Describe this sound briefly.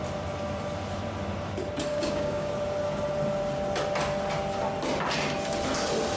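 Steady hum of bakery machinery with scattered clanks and knocks as metal loaf pans and the oven door are handled.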